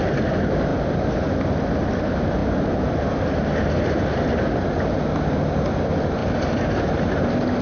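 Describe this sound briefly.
Steady low drone and hum from the cargo ship Westwood Columbia passing close by.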